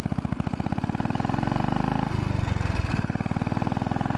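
2002 Royal Enfield Bullet 500's single-cylinder four-stroke engine running under way, its exhaust beats coming as a quick, even pulse. About two and a half seconds in, the sound turns briefly rougher for under a second.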